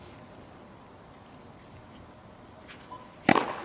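Hushed tennis stadium, then a tennis racket striking the ball hard on a serve about three and a half seconds in, a single sharp crack, with a faint tick or two just before it.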